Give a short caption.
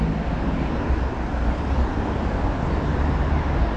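Street traffic.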